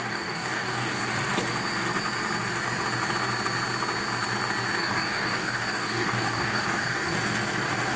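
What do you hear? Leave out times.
Immersion hand blender running steadily in a pan of pepper and vegetable sauce, puréeing it smooth.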